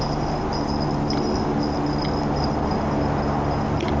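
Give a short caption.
Steady running of a vehicle that is following down a road, a low engine drone under road and wind noise. A thin, steady high-pitched tone runs over it, with a few faint clicks.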